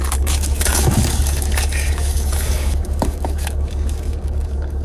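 Sonny Angel blind-box packaging being opened by hand: the foil wrapper crinkling and tearing, with the cardboard box handled, making irregular rustles and clicks over a steady low hum.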